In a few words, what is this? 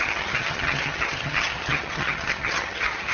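applause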